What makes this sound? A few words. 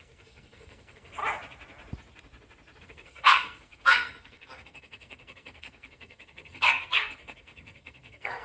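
dog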